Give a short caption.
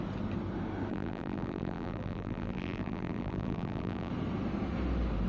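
Stray cats meowing now and then, with a few brief rattles of dry cat kibble shaken in a plastic tub and poured onto pavement, over a steady low background hum.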